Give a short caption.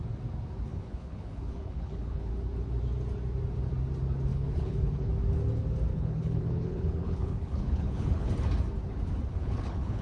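Cabin sound of a 2020 New Flyer XN35 city bus under way, its Cummins Westport L9N natural-gas engine and Allison transmission giving a steady low drone that shifts in pitch as the bus changes speed.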